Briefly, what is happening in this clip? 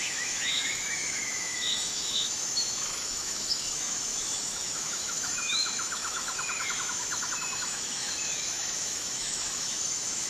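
Birds singing over a steady, high chirring of insects.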